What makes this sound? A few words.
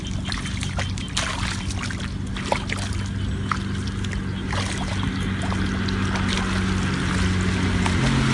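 engine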